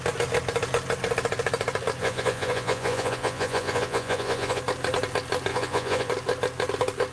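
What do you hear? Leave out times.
Nissan 9.9 hp twin-cylinder two-stroke outboard running on a flushing stand.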